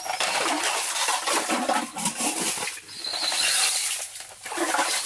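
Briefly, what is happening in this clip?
Lake water and slush gurgling and sloshing in a freshly drilled ice-fishing hole as the ice auger is worked up and down in it and lifted out. The sound is irregular and choppy.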